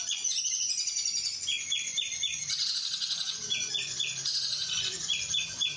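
Long-tailed shrike (Madura cendet) singing loudly and continuously: a fast, sewing-machine-like buzzy trill, broken by runs of three or four short clipped notes repeated over and over.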